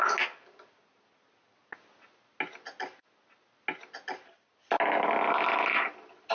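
Homemade acorn spinning tops (acorns on cocktail sticks) spinning on a hard tabletop with a rattling buzz. The buzz dies away about half a second in as the tops topple, followed by a few short clatters. Another top is twirled off about five seconds in and buzzes for about a second before it falls.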